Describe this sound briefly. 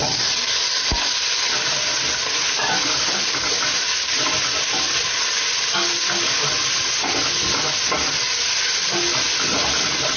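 Pieces of boiled beef frying with browned onions, garlic and ginger in a hot, oiled stainless-steel pot.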